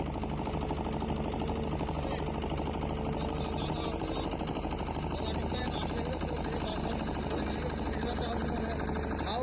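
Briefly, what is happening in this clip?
XCMG XE215C tracked excavator's diesel engine running steadily under load as the machine digs soil and swings its bucket.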